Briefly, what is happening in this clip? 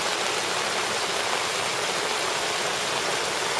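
Heavy rain pouring down onto flooded streets, a steady hiss of the downpour.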